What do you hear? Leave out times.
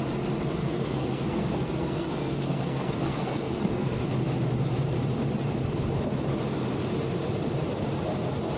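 Passenger train running on the rails, heard from an open coach door: a steady, loud rush of wheel-and-rail noise and wind.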